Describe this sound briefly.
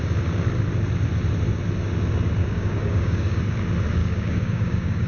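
Helicopter running on the ground: steady rotor chop and engine noise, loud and unbroken.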